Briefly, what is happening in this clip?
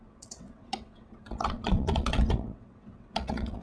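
Typing on a computer keyboard.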